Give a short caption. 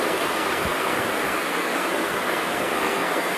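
Steady background hiss, with a few faint soft knocks scattered through it.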